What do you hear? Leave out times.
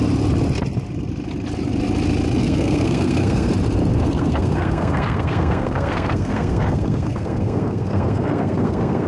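Ural motorcycle's flat-twin engine running steadily while riding along a dirt forest track.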